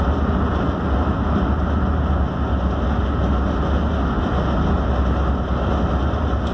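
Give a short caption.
Motor yacht's engine running steadily at low manoeuvring speed, a deep drone heard from inside the helm cabin.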